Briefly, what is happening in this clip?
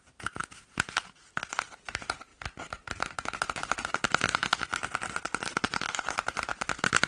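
Fingertips fast tapping and scratching an empty cardboard paper-roll tube, close to the microphone.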